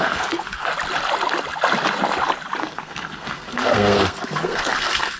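A person and a dog wading through shallow water, with irregular splashing and sloshing of the water around their legs. About four seconds in there is a brief low voice sound.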